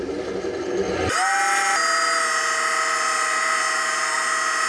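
Wood lathe motor switched on a little over a second in: it whines quickly up to speed, then runs steadily at about 2000 RPM with a high, even whine.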